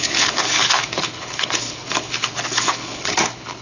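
Paper booklets and a thin card sleeve rustling and scraping as they are pushed back into the sleeve, with scattered crinkles and small taps.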